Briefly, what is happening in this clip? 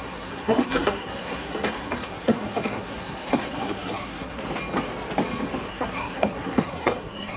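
HO scale model passenger train, Great Northern Empire Builder cars, rolling past on the track: a steady running noise of small metal wheels with many irregular clicks.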